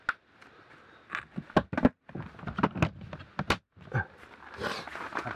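Handling noises from small toiletry items being taken out of a plastic storage crate: an irregular run of sharp clicks and knocks, with rustling near the end.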